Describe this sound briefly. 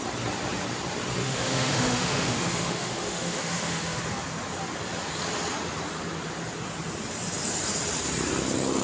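Motorcycles and cars passing one after another on a city street, each engine swelling and fading as it goes by, over a steady traffic noise.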